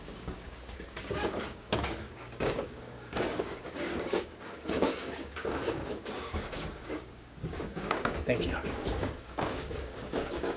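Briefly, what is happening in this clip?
Footsteps climbing an indoor staircase.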